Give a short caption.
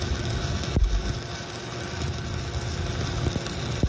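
Stick-welding arc burning on a steel pipe branch joint, a steady hiss.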